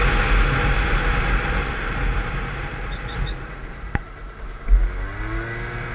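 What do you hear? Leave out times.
Peugeot Vivacity 50cc scooter engine, derestricted through its variator and rollers, accelerating under way.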